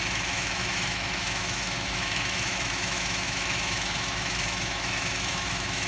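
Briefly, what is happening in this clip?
Heavy diesel engine idling steadily, with an even, unchanging hum and no revving.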